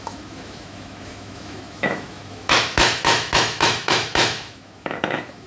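A hammer striking a snap-button setting punch seven times in quick succession, about four blows a second, to set a four-part snap fastener through cloth; a single lighter knock comes before the run and a couple of softer knocks after it.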